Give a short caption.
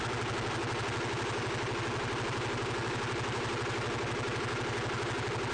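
Lanz Bulldog 55 PS tractor's single-cylinder two-stroke hot-bulb engine running loud and steady as the tractor pulls up a 13% hill, heard from the driver's seat close to the engine.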